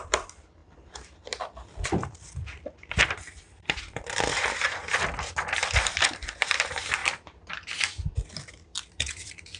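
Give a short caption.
Cardboard packaging being handled: box flaps opened and cardboard inserts and an egg incubator lifted out, with many light knocks and thunks and several longer stretches of cardboard scraping and rustling.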